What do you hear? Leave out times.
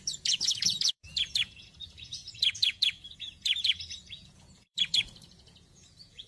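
Bar-winged prinia (ciblek) singing.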